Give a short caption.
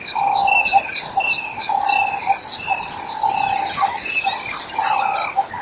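Chorus of insects and frogs: a fast high trill runs throughout.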